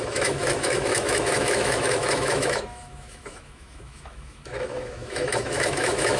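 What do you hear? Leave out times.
Domestic electric sewing machine stitching a seam in two runs.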